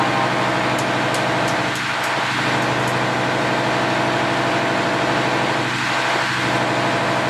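Steady drone of engine-room machinery, a constant hum with several fixed tones under a wash of noise. A few faint ticks come between about one and three seconds in.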